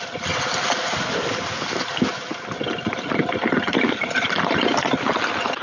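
Mountain bike rolling over a rough, stony trail: irregular clicking and rattling from the bike over a steady hiss of tyres, growing busier in the second half.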